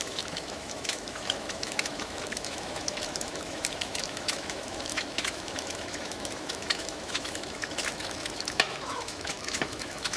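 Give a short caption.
Wood fire crackling and popping inside a gas-stove body converted to burn wood, with an egg sizzling in a frying pan over a burner.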